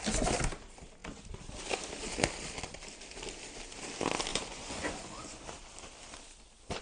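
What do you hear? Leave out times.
A cardboard shipping box being cut open along its tape, its flaps pulled back, and plastic packing wrap and air-cushion bags handled, crinkling and rustling, with scattered knocks of cardboard and tool.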